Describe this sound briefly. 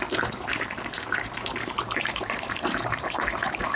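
Chicken curry sauce simmering in a wok, with bubbles popping in a faint, irregular patter.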